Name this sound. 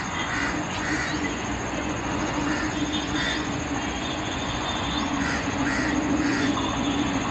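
train horn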